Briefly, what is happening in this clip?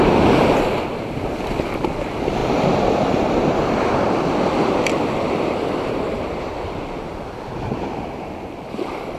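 Surf breaking on a sandy shore.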